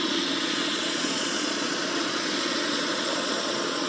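UH-60 Black Hawk helicopter running: a loud, steady rush of turbine and rotor noise.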